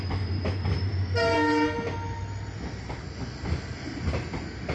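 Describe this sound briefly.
Locomotive-hauled Indian Railways express train passing at speed.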